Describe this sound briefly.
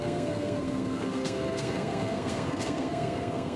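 683-series electric limited express train moving along the platform, with a steady rumble and the wheels clacking over rail joints and points.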